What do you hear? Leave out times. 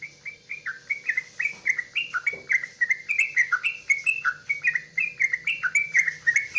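Yellow-vented bulbul (trucukan) singing a long goklikan, a fast, unbroken string of short chattering notes.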